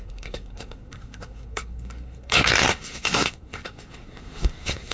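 A deck of tarot cards being shuffled by hand: light card clicks and slides, with a louder rush of cards for about a second halfway through.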